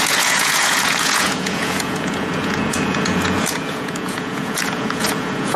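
Plastic bag crinkling as it is handled around a new brake disc. The rustling dies down after about a second and a half, leaving a few light clicks and short clinks.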